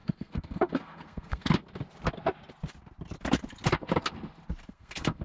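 Irregular hollow knocks and clatter on a plywood subfloor, several a second: work boots stepping across the boards and a pry bar knocking against the wood.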